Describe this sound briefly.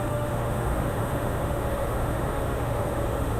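Steady cabin noise of a light aircraft on final approach: engine drone and airflow.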